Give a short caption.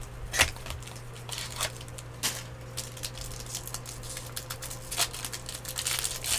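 Foil wrapper of a sealed trading-card pack crinkling and tearing as it is opened by hand: irregular sharp crackles throughout, over a steady low hum.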